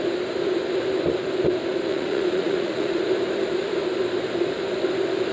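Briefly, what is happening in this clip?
Car cruising at highway speed, heard from inside the cabin: a steady drone of engine and tyre noise with a hum.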